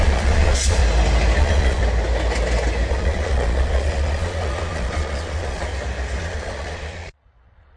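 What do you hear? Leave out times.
Canadian Pacific 2816, a 4-6-4 Hudson steam locomotive, and its train passing close at speed.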